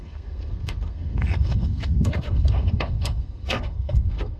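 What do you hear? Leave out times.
A steel chisel scraping and chipping paint and rust off a car's steel rear quarter panel.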